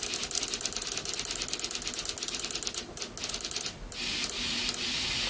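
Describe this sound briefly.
BMW E46 (M54) fuel injector on a bench rail clicking rapidly as its solenoid is pulsed, spraying cleaning fluid into a cup.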